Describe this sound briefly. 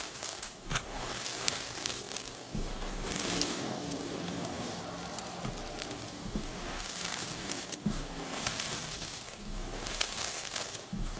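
Blocks of BSN gym chalk coated in pigment powder being crushed.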